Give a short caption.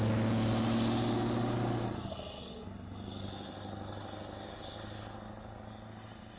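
Scania 143 450 truck's 14-litre V8 diesel approaching, passing close and pulling away.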